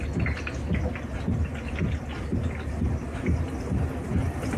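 Panasonic top-loading washing machine washing: laundry churning and sloshing in water in the tub, with a soft low thud about twice a second as the load is swung round.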